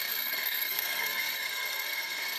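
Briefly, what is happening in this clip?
Benchtop mini mill driving a half-inch drill bit down through a thick aluminum block: a steady motor whine with several high tones over the hiss of the cut. The spindle may be turning a little fast.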